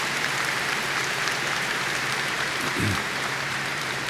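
Audience applauding, a steady spread of many hands clapping that starts to fade near the end.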